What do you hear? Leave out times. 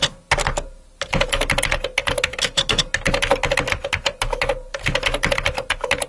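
Typing on a computer keyboard: quick runs of key clicks broken by short pauses, a sentence being typed out.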